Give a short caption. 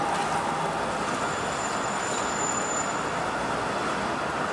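Steady city street and traffic noise as a tram approaches along rails set in the street.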